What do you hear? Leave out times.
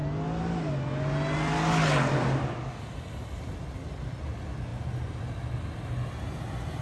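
Whipple-supercharged 5.0L V8 of a 2021 Ford F-150 revved hard again and again, its pitch sweeping up and falling back, while the tires spin and squeal on the asphalt.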